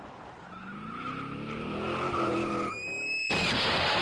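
Road noise, then an engine revving higher, a brief tyre screech, and a little before the end a sudden loud vehicle crash with crunching and scraping.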